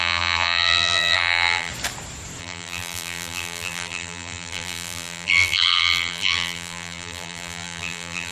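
Backyard chickens: a rooster crows once, a long held call of about two seconds at the start. Soft short clucks follow, and about five and a half seconds in comes a loud, harsh call in three quick bursts.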